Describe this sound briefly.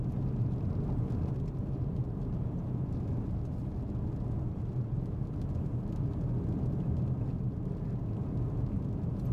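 Steady low rumble of road and engine noise heard inside a moving car's cabin.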